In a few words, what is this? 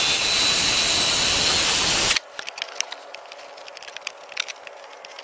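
handling noise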